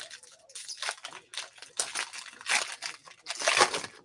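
Foil trading-card pack wrapper crinkling in irregular bursts as it is torn open and handled, loudest near the end.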